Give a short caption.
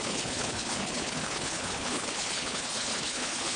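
1986 Advantage 18' Classic speedboat running at speed: a loud, steady rush of wind and water spray from the hull, with the engine's drone underneath.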